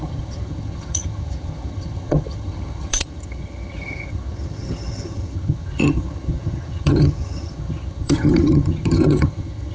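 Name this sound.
spoon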